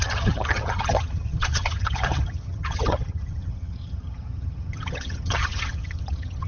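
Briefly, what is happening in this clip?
Shallow water splashing and sloshing in a string of irregular splashes, over a steady low rumble.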